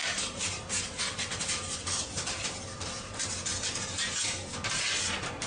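Dressmaker's shears cutting through brown pattern paper: a run of snips one after another along a curved line, with the paper rustling.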